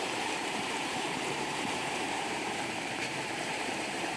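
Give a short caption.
Muddy floodwater rushing through an overflowing channel in a steady, unbroken rush; the flood is swollen by two days of unceasing heavy rain.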